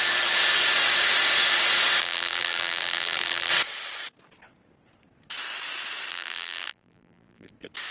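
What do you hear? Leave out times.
Cordless drill spinning a brass wire wheel brush to scrub rust and grime off a motorcycle brake caliper.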